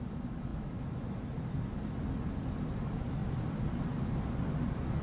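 A steady low rumble with no clear pitch, loud and even throughout.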